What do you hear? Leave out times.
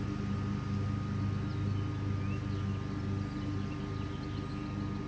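Commercial Bobcat mower engine running steadily at a constant speed.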